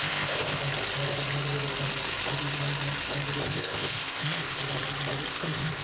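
Batter-coated ripe plantain pieces deep-frying in hot oil: a steady bubbling sizzle with fine crackling. Under it a low hum keeps breaking off and coming back about once a second.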